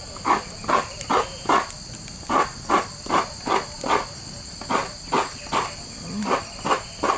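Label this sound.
insects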